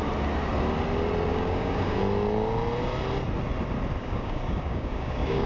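Suzuki Hayabusa's inline-four engine accelerating: its pitch climbs, drops at a gear change and climbs again, eases off, then climbs once more near the end, over a steady low rumble of wind and road noise.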